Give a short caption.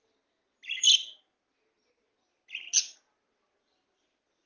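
Budgerigars chirping.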